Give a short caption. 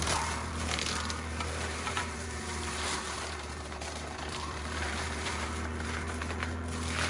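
Compact track loader's diesel engine running steadily under load while brush and small branches crack and splinter against the mulcher head, in several irregular bursts of snapping wood.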